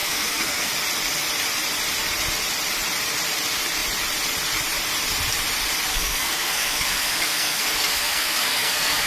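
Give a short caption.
Steady rush of a waterfall and a mountain stream cascading over rocks: an unbroken hiss of falling, splashing water.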